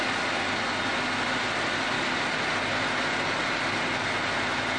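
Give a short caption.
Horizontal boring mill's table feed drive running steadily with a whine, traversing the workpiece past a dial indicator.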